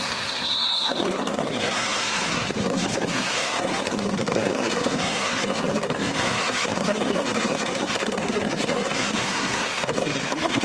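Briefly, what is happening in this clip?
Daylight fireworks display: a rapid run of bangs and crackles.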